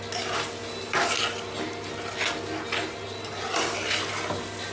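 A metal spatula scrapes and knocks against a metal cooking pot while a thick pork-and-tomato-sauce stew is stirred. There are about six separate scrapes, the loudest a little over a second in, over a steady low hum.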